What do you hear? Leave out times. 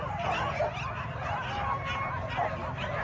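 Several dogs barking and yipping excitedly, many short overlapping calls, over the chatter of a crowd.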